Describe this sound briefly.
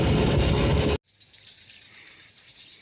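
Yamaha scooter riding along a gravel road: engine, tyre and wind noise, rough and loud with frequent bumps.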